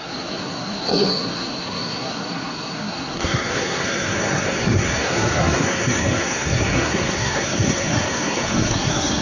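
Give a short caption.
Old metal lathe running steadily while turning steel kingpin stock.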